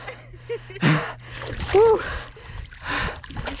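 A hooked fish thrashing at the water's surface beside the bank, with bursts of splashing about a second in and again near three seconds. A person's short exclamation is heard about two seconds in.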